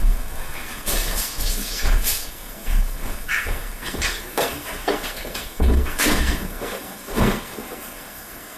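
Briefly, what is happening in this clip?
A series of household knocks and bumps, like a door or cupboard being opened and shut, with low thuds in between.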